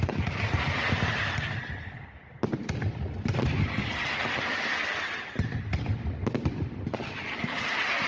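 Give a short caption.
Aerial fireworks display.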